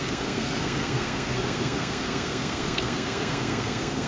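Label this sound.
noise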